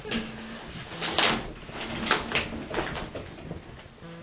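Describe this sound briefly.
Pen drawing on paper: short, irregular scratching strokes, one after another.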